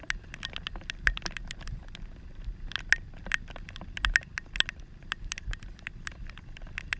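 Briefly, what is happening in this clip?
Heavy rain: raindrops striking the wet camera in a dense, irregular patter of sharp ticks over a steady low rumble.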